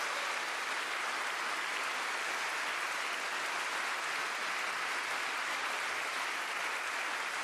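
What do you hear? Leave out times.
Concert audience applauding.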